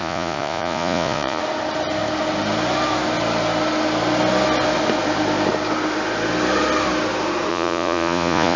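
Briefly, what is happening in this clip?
SsangYong Korando KJ 4x4 engine revving up and down over and over as it works off-road, with a steady whine running underneath.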